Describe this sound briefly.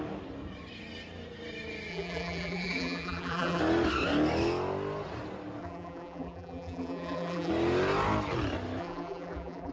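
Cars doing burnouts and donuts: engines revving hard, the revs rising and falling again and again, while the spinning tyres squeal and skid.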